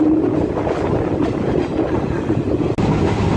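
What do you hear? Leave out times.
Diesel electric multiple unit (DEMU) train running at speed, heard from an open door.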